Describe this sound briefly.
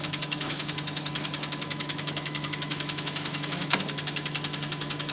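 Chocolate enrober running steadily: a continuous machine hum with a fast, even rattle as its wire-mesh belt carries bonbons through the chocolate curtain.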